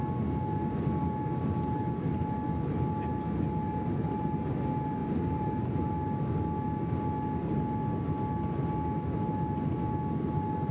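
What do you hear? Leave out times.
Steady cabin noise of a Boeing 787-8 Dreamliner on final approach, flaps extended: the deep, even rush of airflow and engines, with a steady high whine running through it.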